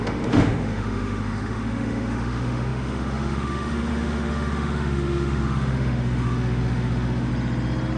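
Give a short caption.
Diesel engine of a 2016 JCB 260 skid steer loader running while the machine drives and turns, its pitch rising and falling with the throttle.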